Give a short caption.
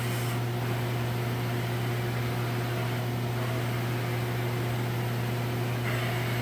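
Mori Seiki Duracenter 5 CNC vertical machining center running under power.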